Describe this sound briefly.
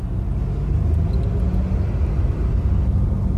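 Low, steady rumble of a moving car's road and engine noise heard from inside the cabin.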